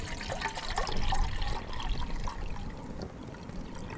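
Water pouring in a thin stream into a metal field cup, filling it.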